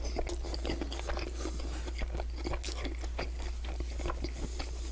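A person biting into and chewing a Subway chicken, bacon and cheese sub: a crunch or two as the bite is taken at the start, then steady chewing with many small crunches and clicks.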